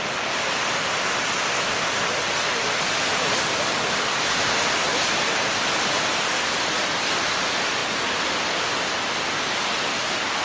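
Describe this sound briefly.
Steady, even rushing of ocean surf breaking on a rocky shore.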